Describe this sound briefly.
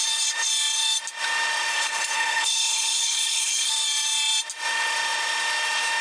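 Benchtop jointer running with a steady high whine while a red oak block is fed across its cutterhead to square it, the cutting hiss swelling and easing as the wood passes over the knives.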